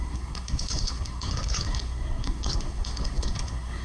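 Typing on a computer keyboard: an irregular run of keystroke clicks, with a steady low hum underneath.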